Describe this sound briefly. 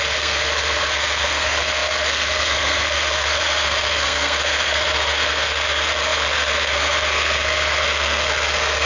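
Same Laser 100 tractor's diesel engine running steadily at constant revs while pulling a disc plough through the soil. It grows gradually louder as the tractor comes closer.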